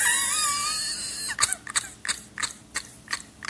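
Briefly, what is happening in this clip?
A woman laughing hard without words: a high, wavering, wheezy squeal.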